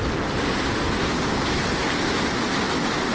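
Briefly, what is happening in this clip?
Waves breaking and washing up a sandy shore, with wind buffeting the microphone.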